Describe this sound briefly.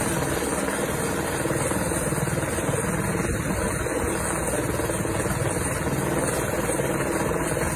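Helicopter hovering low overhead during a basket hoist, its main rotor and turbine running steadily.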